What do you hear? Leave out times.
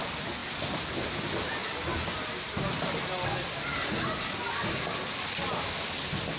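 Water pouring and splashing steadily into a water-play exhibit's trough, under the chatter of people nearby.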